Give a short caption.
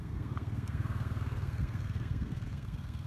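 Wind buffeting the microphone: a steady, flickering low rumble.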